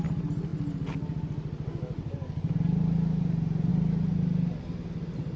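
A motor engine running with a rapid, even putter, louder for about two seconds from roughly three seconds in, then dropping back.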